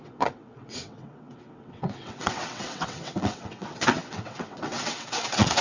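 Packaging being handled: a sharp click, then the crackly crinkling and rustling of a plastic chip bag and a small cardboard box, with a few knocks, growing busier and louder over the last few seconds.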